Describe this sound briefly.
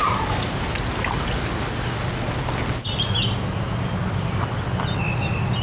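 Outdoor ambience: a steady rushing noise with scattered knocks and a few bird chirps.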